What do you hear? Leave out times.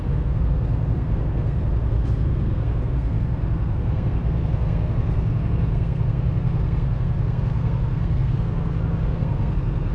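Semi-truck diesel engine running at a steady speed with road noise while driving, a constant low drone.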